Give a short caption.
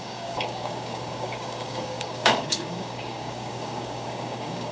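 Fish cake balls frying in a deep pot of oil with a steady sizzle, while metal tongs and a strainer clink and scrape against stainless steel trays and the fryer rim.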